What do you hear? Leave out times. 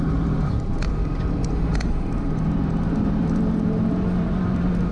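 Turbocharged Abarth 595's four-cylinder engine running under load at track speed, its note shifting up and down as the car accelerates and changes gear.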